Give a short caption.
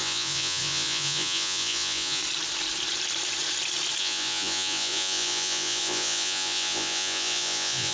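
Onion rings frying in oil in the bottom of an Afghan kazan, a steady sizzle throughout.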